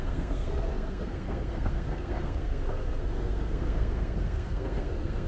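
Escalator running, a steady low rumble heard while riding down it.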